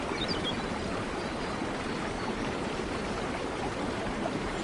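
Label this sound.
bird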